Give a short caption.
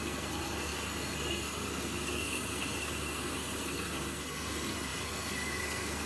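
Bandsaw running and cutting through a small ash log drawer blank: a steady machine noise whose cutting sound changes a few times as the blade works through the wood.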